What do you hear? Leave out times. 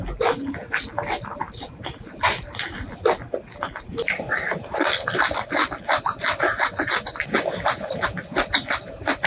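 Close-miked eating: wet chewing and smacking mouth clicks, with crunchy bites of green vegetable stems, as rice and egg curry are eaten by hand.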